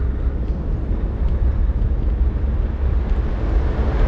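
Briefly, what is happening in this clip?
Wind buffeting the microphone while riding an electric kick scooter, with a steady low rumble from the wheels rolling over pavement.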